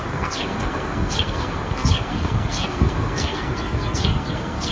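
Songbird calling over and over with short, high, falling chirps, one about every two-thirds of a second, with a quick run of four falling notes near the end, over a low steady rumble of wind or distant traffic.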